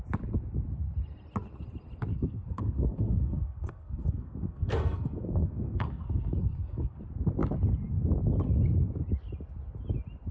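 A basketball bouncing on an asphalt court, with quick sharp bounces and sneaker steps, and one louder hit about four and a half seconds in. Beneath it runs a low, gusty rumble of wind on the microphone.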